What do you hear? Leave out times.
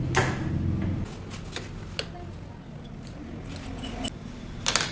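Metal lathe running down after being switched off.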